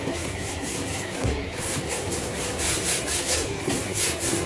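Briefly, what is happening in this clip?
Hands rolling challah dough strands on a floured wooden bench: a soft, continuous rubbing, with four light knocks as the hands and dough meet the board. A faint steady hum sits underneath.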